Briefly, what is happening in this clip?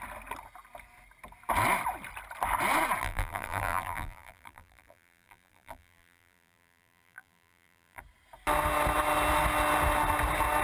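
Miss Geico RC catamaran heard from its onboard camera.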